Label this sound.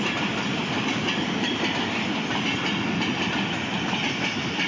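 passenger train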